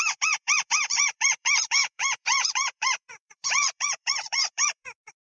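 Buff-banded rail calling: a fast run of loud arched notes, each rising and falling in pitch, about four a second. There is a short break a little past halfway, and the calls stop just after five seconds in.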